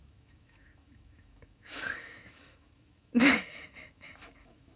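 A person's breath sounds: a sharp breath in about two seconds in, then a short, louder burst of breath and voice about a second and a half later.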